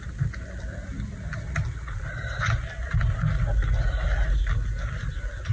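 Glue stick being rubbed over paper on a journal page: faint rubbing and handling noise with a few soft taps, loudest from about two and a half seconds in.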